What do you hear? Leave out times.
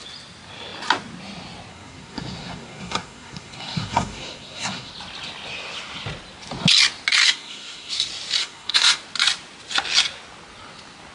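Small steel trowel tapping and scraping on stone and wet mortar while pointing the gaps in a stone foundation: irregular sharp metallic clicks with a few short scrapes.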